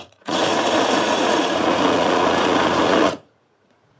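Tefal electric mini chopper running in two pulses, chopping fried pancetta cubes with dried tomatoes, chili and garlic: a short pulse ending just after the start, then a steady run of about three seconds that stops suddenly.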